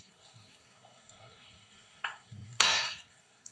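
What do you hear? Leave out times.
Small metal offset spatula scraping and tapping while chocolate ganache is smoothed around a cake on a turntable.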